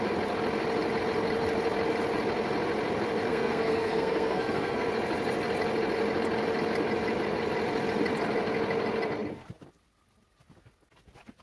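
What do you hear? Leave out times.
Metal lathe running steadily, its spindle turning a workpiece between centers with a lathe dog, a steady machine noise with a constant whine.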